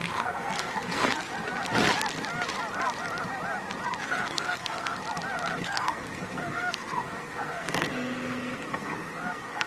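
Flock of snow geese calling, a dense chorus of many short, high honks overlapping, thinning out near the end.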